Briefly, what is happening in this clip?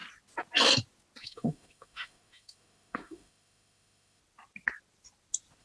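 Scattered brief clicks and knocks picked up over a video-call microphone.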